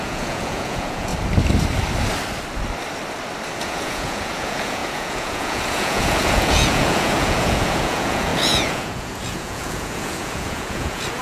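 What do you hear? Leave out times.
Surf breaking and washing up a sandy beach, with gusts of wind buffeting the microphone.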